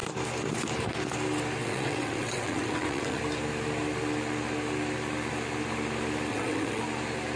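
A few handling knocks and clicks in the first second and a half, then a steady machine hum with several steady tones, like an electric fan running.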